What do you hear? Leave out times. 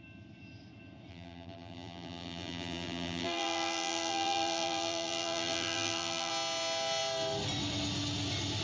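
Freight locomotive's air horn sounding for a grade crossing.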